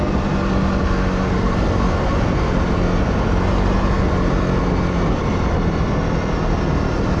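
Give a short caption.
Dirt-bike engine running steadily under way, a constant low drone with road and wind noise over it.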